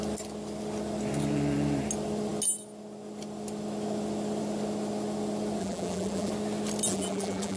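Steady low hum of running machinery, with a few light metallic clinks as a stick-welding electrode holder and rod are handled; the hum drops out briefly after a sharp click about three seconds in.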